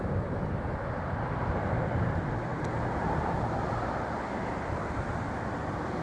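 Steady low rumble of vehicle noise, louder for a moment at the very start.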